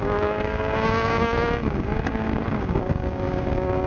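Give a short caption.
Kawasaki Z900's inline-four engine accelerating through the gears.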